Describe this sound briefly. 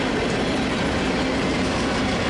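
Union Pacific manifest freight train's cars rolling past at a steady speed, a loud, continuous rumble of steel wheels on rail.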